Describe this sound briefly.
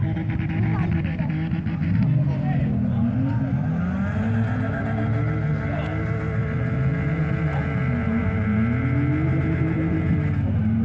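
A car engine is revved hard over and over in the mud.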